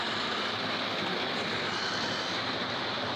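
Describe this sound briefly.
Several electric model trains running at once on a layout: a steady whir of small motors and wheels on the track.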